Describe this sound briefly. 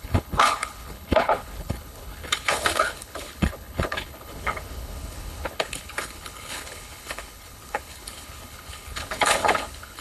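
Machete chopping into a green bamboo stalk.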